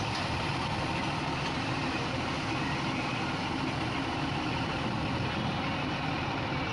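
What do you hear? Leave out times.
KS Combine harvester running steadily, engine and unloading auger working as grain pours from the spout into a trailer.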